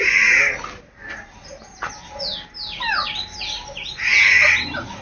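Crows cawing, two harsh calls about four seconds apart, with a run of quick falling chirps from other birds between them.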